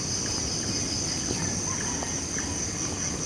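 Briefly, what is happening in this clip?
Night insects, crickets among them, chirp steadily in a dense pulsing chorus.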